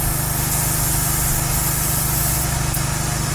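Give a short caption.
Small single-cylinder petrol engine running steadily at a constant speed.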